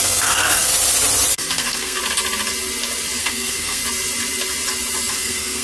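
Prawns frying in oil in a non-stick pan with a potato stuffing mix, stirred with a wooden spatula: a steady sizzle. About one and a half seconds in, the sizzle drops suddenly to a quieter hiss with faint crackles.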